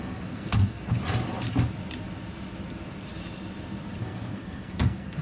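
Small repair tools clicking and tapping against an opened smartphone's frame and internal parts as it is taken apart: a sharp click about half a second in, a few softer ones soon after, and another near the end, over a steady low hum.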